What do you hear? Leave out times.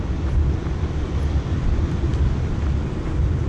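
Wind buffeting the microphone: a continuous, uneven low rumble with a faint hiss above it.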